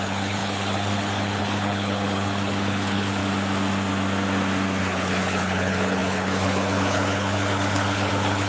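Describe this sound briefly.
NOE forestry tractor's diesel engine running steadily under load as the machine drives along a forest track.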